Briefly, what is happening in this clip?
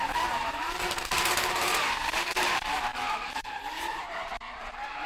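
Drift car sliding, its tyres squealing in long wavering tones over an engine revving up and down at high revs.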